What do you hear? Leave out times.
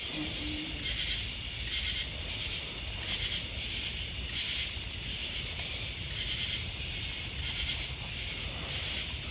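Night chorus of crickets and other insects: a steady high trill with pulsing chirps over it, and a faint low rumble underneath.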